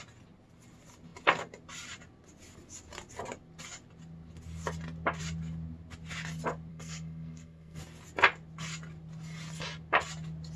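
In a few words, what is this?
paper cards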